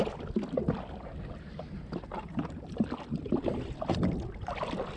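Small waves lapping and slapping against the hull of a drifting jet ski: a run of soft, irregular splashes and knocks over a low wash.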